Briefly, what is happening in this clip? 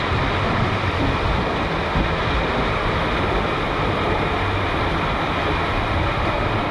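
Water and a rider's inner tube rushing down an enclosed, pitch-black WhiteWater West Giant AquaTube water slide: a loud, steady rumbling rush inside the tube.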